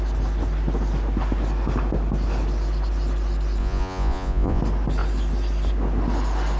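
Marker pen writing on a whiteboard: scattered faint taps and squeaks of the tip as words are written, over a steady low hum.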